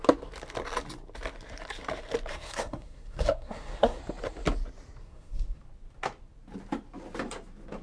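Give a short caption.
Topps Tribute baseball card box being opened by hand and its foil card packs pulled out and stacked: tearing and crinkling of cardboard and foil wrappers, with many sharp taps as packs are set down on the table.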